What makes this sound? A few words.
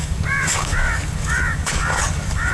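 bird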